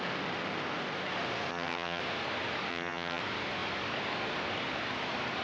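Steady, even rush of a waterfall, with no change in level.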